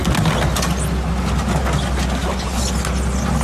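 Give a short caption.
Case 721F wheel loader's diesel engine running steadily as its bucket hoists a car.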